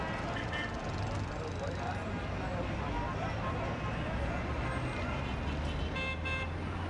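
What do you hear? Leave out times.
Voices of people talking and shouting over steady city traffic.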